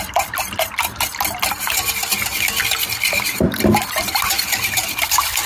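Wire balloon whisk beating raw eggs in a glass mixing bowl: rapid rhythmic clinking of the wires against the glass, about five or six strokes a second. A louder thump comes about two-thirds of the way through.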